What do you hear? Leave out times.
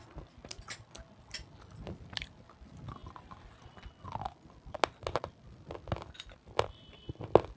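Close-up crunching bites and chewing of red sileti, a crunchy snack, picked up by a clip-on microphone: irregular sharp crunches with quieter chewing between them.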